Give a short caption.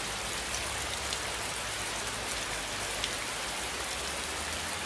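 Steady rain falling, a dense hiss of many drops with scattered sharper drop hits.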